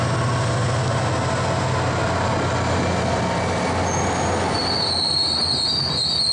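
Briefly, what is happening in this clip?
SunRail commuter train pulling away past the platform: the MP32PH-Q diesel locomotive's engine hum and the bi-level coaches rolling over the rails.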